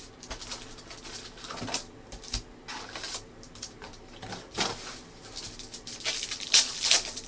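Handling of trading-card packaging: cardboard box and foil wrapper packs rustling and clicking, with a couple of sharp crinkles near the end as a foil pack is torn open.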